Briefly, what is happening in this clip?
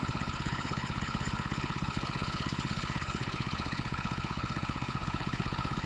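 Woodland Mills HM122 bandsaw mill's 7-horsepower Kohler engine running steadily while the band blade saws through a hickory log.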